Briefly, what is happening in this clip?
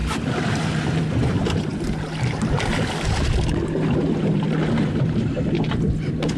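Wind on the microphone aboard a small fishing boat on open water, over a steady low hum.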